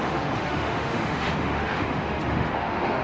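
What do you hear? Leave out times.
Piton de la Fournaise's lava fountain jetting from the vent of a spatter cone: a loud, steady roar.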